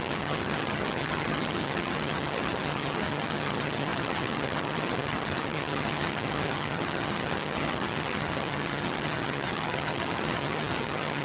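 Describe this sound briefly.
Shallow stream rushing steadily over rocks, a loud, even water noise.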